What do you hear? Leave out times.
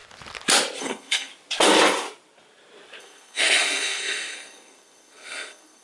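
A person breathing heavily: a few sharp breaths.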